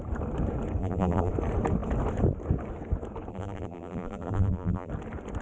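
Mountain bike rolling fast down a dry dirt trail: tyres crunching over loose dirt and small stones, with the bike knocking and rattling over bumps. Under it, a steady rumble of wind and motion on the chest-mounted camera.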